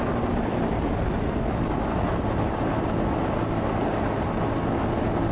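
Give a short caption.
Yamaha XSR155's single-cylinder engine running at a steady pace while riding, under a rush of wind noise on the microphone.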